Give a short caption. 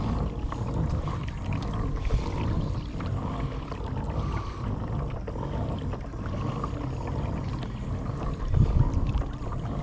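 Sea water lapping against the plastic hull of a fishing kayak over a steady low rumble.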